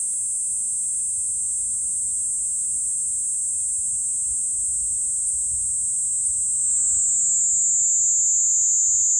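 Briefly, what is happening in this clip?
Platypleura kuroiwae (Kuroiwa's niinii cicada) singing: a loud, continuous, shrill high-pitched buzz.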